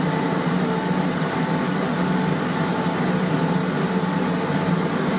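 Electric forge blower running steadily: a constant mechanical hum over a rush of air, with no change in speed.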